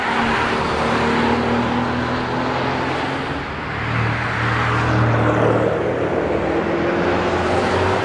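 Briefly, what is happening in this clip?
Mercedes S-Class Coupe prototype driven hard through track corners: the engine revs rise and fall through the gears over tyre noise.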